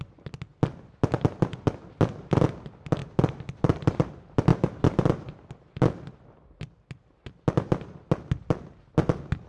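Professional fireworks display: many sharp bangs in rapid volleys, easing off briefly about six seconds in, then picking up again.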